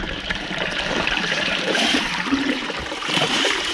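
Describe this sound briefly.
Water gushing from a PVC feed pipe into a homemade kettle-bowl hydrocyclone and swirling around it in a steady rush.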